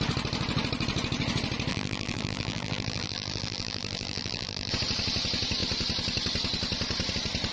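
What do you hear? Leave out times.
Homemade circular-saw bench (serkel) running steadily while its large blade rips a mahogany log, over a steady engine hum.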